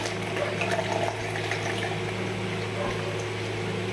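Fruit-cocktail syrup pouring from a tilted can in a thin, steady stream into a part-filled plastic pitcher, splashing and trickling continuously, over a constant low electrical hum.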